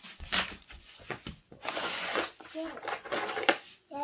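Toy train cars clattering and knocking together as a hand rummages through a plastic storage bin of toys, a run of sharp rattles and knocks.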